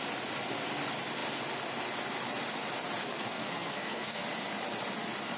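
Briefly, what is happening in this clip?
A 1000 kg-per-hour corn thresher running with a steady, loud rushing noise as shelled kernels stream onto its metal sieve tray.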